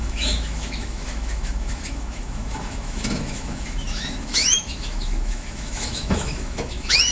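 Small cage birds fluttering with light scratching and rustling, and giving two short downward-sweeping chirps, about four seconds in and near the end.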